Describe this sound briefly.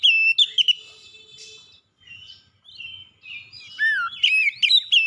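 Male oriental magpie-robin (kacer) singing.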